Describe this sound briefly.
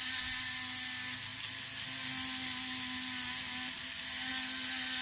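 Dremel rotary tool running steadily with a sanding drum pressed against camphor laurel wood, a continuous whine with a hiss from the drum sanding the carving.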